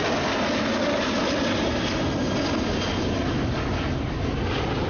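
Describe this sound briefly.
Boeing 737 jet airliner taking off at full thrust.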